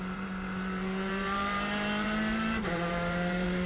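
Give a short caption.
Spec Racer Ford's four-cylinder engine under race load.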